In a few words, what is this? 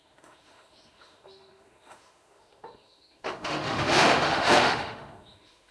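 railway car door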